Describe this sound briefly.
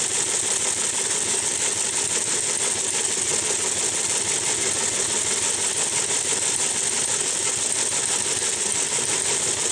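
Teletype Model 28 KSR teleprinter printing text at 60 words per minute: a steady, rapid mechanical clatter of type striking the paper, with the machine's drive running underneath.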